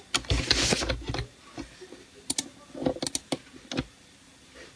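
Computer keyboard keystrokes in a quick run about half a second in, followed by several single sharp clicks over the next few seconds.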